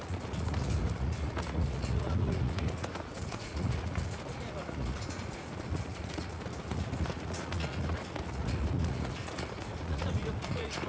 Porto, west corner of the city, at the pier - flag pole drummers
a row of flag poles trembling in the wind. steel cables drum on the poles. flags flap fiercely. person talking on the phone.